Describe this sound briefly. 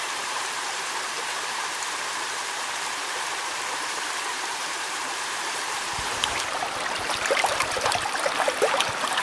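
A creek flowing in a steady rush of water.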